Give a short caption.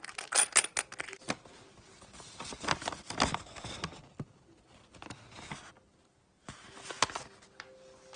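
Small plastic zip bags crinkling and rustling as resin diamond-painting drills are poured out of them into small glass jars. It comes in irregular crackly bursts with short pauses.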